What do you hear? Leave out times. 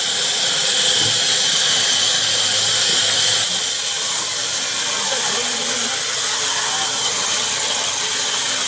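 Sawmill band saw running and cutting through timber.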